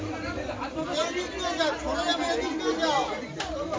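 Crowd chatter: several people talking at once, close by.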